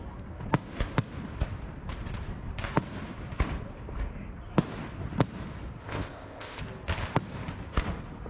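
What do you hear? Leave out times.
Aerial fireworks display.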